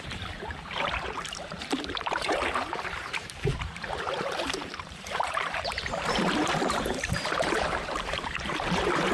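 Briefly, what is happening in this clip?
Kayak paddle strokes in calm canal water from an inflatable kayak: the blade dips and splashes.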